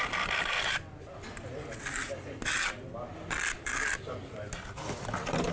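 A trowel scraping adhesive, likely while cleaning or reworking it on the back of a thin veneer brick: a longer scraping stroke in the first second, then several short scrapes around the second, third and fourth seconds.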